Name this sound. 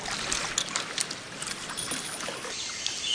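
water lapping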